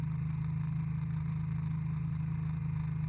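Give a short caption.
A motorboat engine towing a water-skier.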